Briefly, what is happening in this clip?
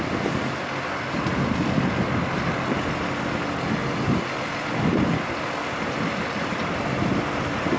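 A 1999 Ford F-Series mechanics truck's engine running with a steady hum while its National N80 crane boom is lowered.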